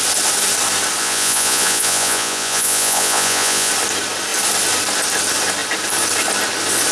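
Hot oil sizzling steadily around an aloo puri deep-frying in a pan, swelling in waves.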